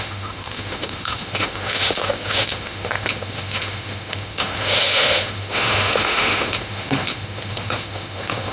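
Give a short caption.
Close-miked chewing and biting of steamed momos (dumplings) dipped in spicy chutney.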